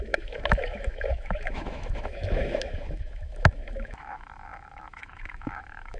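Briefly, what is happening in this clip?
Water sloshing and gurgling around a swimmer's handheld camera as she goes under and dives, muffled and rumbling underwater.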